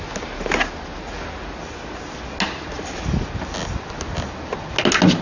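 Plastic clicks and rubbing as the factory door mirror's base and rubber seal are worked and slid off the door, with soft knocks in the middle and a quick cluster of louder clicks about four and a half seconds in.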